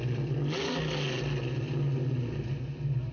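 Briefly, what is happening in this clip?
A car engine running.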